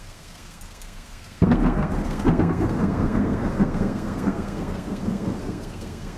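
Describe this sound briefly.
Thunderstorm: rain hissing steadily.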